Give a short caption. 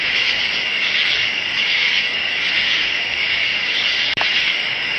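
Night insect chorus.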